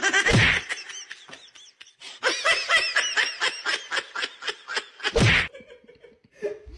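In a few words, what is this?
laughter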